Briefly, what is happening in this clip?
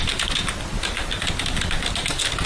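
Computer keyboard typing, a fast, steady run of key clicks as a line of text is typed.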